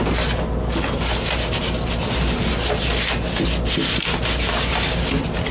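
Vinyl record in a paper inner sleeve being slid into its cardboard album jacket: paper rustling and rubbing against the jacket, with several light handling taps and clicks.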